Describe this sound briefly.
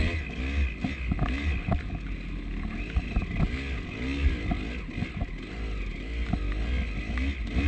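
KTM 300 two-stroke dirt bike engine being ridden hard, its revs rising and falling over and over as the throttle is worked, with sharp knocks from the bike hitting the rough ground a few times.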